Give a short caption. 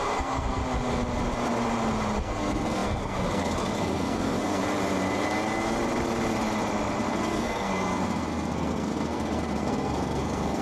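Two-stroke Rotax Max Junior kart engines at racing speed, heard from onboard a kart running in a pack. The engine note falls off and climbs again through the corners over a steady noisy rush.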